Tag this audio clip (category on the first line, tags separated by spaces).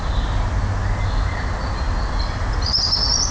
Soundscapes > Nature
alice-holt-forest meadow nature phenological-recording